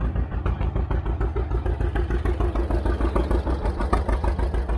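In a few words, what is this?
tractor engine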